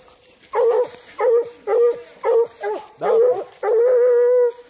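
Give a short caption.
Coonhound barking, loud and close.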